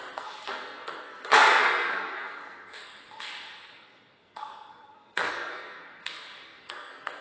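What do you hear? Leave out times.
Table tennis ball clicking off paddles and the table in several rallies of quick, sharp ticks, with short pauses between points.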